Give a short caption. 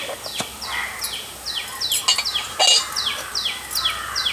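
Birds calling.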